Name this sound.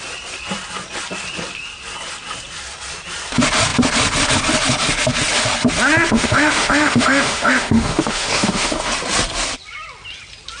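duck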